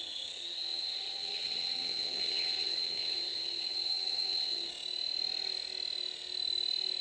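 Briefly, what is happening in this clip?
Dynam E-Razor 450 electric RC helicopter in flight: a steady, high-pitched motor and gear whine over the rotor's hum, its pitch held nearly constant in idle-up mode.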